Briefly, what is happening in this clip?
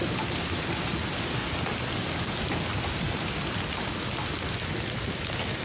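Large hailstones, some about two inches across, pelting a lawn and yard in a severe thunderstorm: a steady, dense patter of countless impacts over a constant hiss.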